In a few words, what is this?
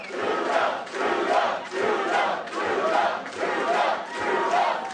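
crowd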